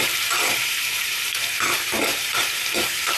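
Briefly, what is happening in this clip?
A metal spoon stirring and scraping bubbling sugar in a black frying pan: frequent irregular clicks and scrapes of the spoon on the pan over a steady sizzle. The sugar is boiling down for caramel but has not yet browned.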